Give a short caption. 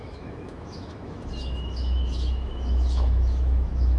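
Birds chirping.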